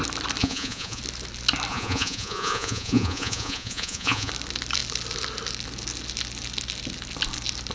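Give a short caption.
Close-up wet chewing and slurping of ramen noodles.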